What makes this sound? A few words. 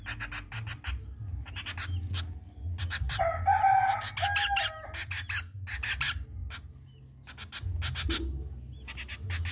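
woodpecker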